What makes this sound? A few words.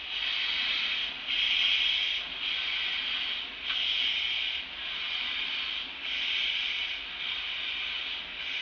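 steam locomotive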